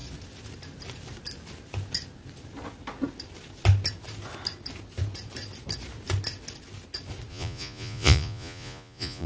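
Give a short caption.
Hands kneading and pressing a soft, oiled bhatura dough on a stone board: irregular soft thumps as the dough is pushed down, with bangles clinking lightly at the wrists.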